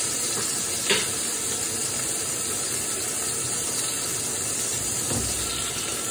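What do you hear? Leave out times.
Food sizzling steadily in a frying pan as it is stirred and turned.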